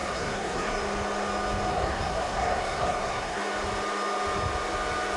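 Heavy construction machinery running with a steady drone: an even hiss with a faint low hum and a few thin whining tones above it.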